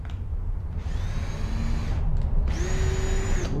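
Cordless drill boring a bolt hole through the rim of a plastic toilet flange, run in two short bursts of whine of about a second each, the second one steadier.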